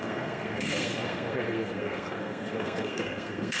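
Murmur of voices in a large hall, with a sharp clack about a second in and a louder one near the end.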